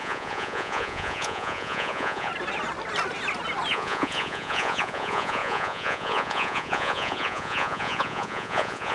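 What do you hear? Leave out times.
A large flock of native village chickens clucking continuously while they are being fed.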